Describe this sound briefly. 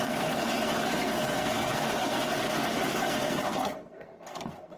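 Multi-needle embroidery machine stitching at speed.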